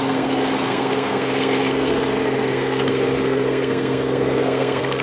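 Robinson R44 helicopter flying past at low altitude, its piston engine and rotor making a steady hum.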